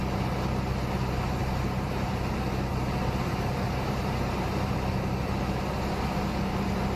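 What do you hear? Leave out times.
Cessna 150's four-cylinder Continental O-200 engine and propeller droning steadily in flight, with a constant rush of air.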